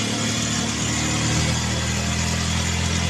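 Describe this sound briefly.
Engine of a moving road vehicle running under wind and road noise.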